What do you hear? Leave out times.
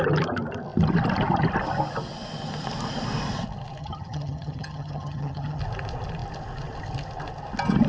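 A scuba diver breathing underwater through a regulator.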